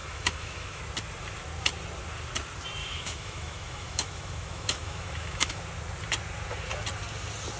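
Regular sharp ticks, about three every two seconds, over a steady low rumble.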